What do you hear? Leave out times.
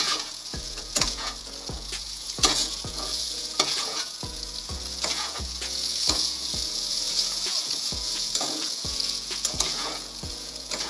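Chow mein noodles being stir-fried in a pan: a metal spatula scrapes and knocks against the pan again and again as the noodles are tossed.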